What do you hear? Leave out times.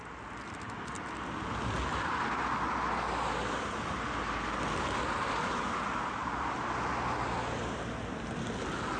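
Jet airliner engines heard across an airfield. First a Boeing 737 just after touchdown.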